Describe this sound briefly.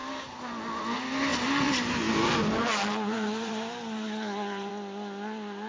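Rally car on a gravel stage approaching at full throttle, its engine note rising.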